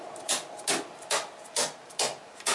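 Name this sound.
circuit breaker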